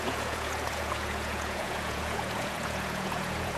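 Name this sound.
stream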